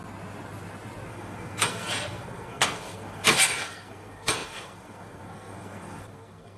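Four sharp clinks and knocks of a spatula against a black metal baking pan in an open oven as a pizza is turned, the loudest a quick double near the middle, over a steady low hum from the oven.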